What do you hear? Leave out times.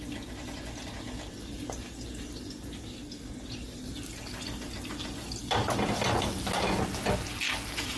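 Cherry tomatoes sizzling in oil in a frying pan, while a wooden spatula knocks and scrapes against the pan as the tomatoes are mashed.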